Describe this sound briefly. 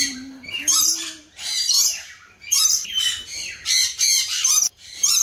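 Sun conures screeching: loud, shrill squawks repeated over and over.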